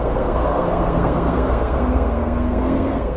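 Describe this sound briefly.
Suzuki V-Strom 250's single-cylinder engine running under a steady rush of wind and road noise while riding.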